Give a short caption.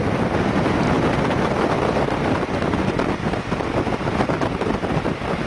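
Steady road and wind noise of a moving car, heard from inside, with wind rushing over the microphone.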